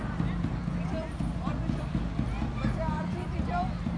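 Indistinct background voices, with irregular light knocks and scattered short high chirps over them.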